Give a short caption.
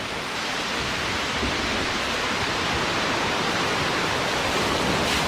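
Thunderstorm recording: steady rain and wind noise.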